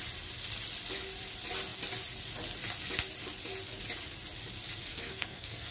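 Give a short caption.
Sliced onions sizzling as they fry in hot oil in a kadai, with a metal spatula stirring them and clicking against the pan now and then.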